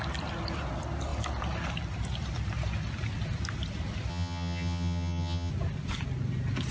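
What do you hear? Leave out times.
A hand swishing green leaves around in a plastic bucket of water.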